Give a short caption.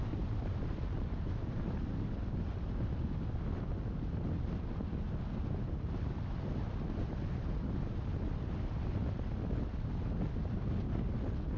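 Wind rushing over the microphone of a moving vehicle, heard as a steady, loud low rumble.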